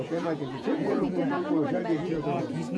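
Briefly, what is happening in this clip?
Speech: men talking, with more than one voice at once.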